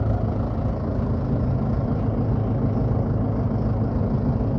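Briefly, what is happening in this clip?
Vintage JCB 3 backhoe loader's diesel engine idling steadily.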